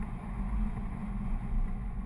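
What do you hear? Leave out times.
Steady rush and low rumble of air streaming past a camera mounted on a hang glider in flight: wind on the microphone.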